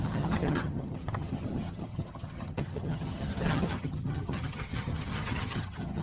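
Cardboard boxes and packing paper rustling, crunching and knocking irregularly as they are dug through and trodden on.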